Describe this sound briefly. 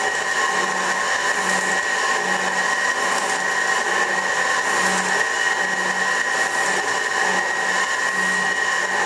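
24-inch Värnamo metal shaper running through a planing cut on steel.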